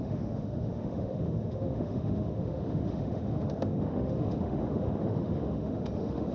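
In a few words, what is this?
bicycle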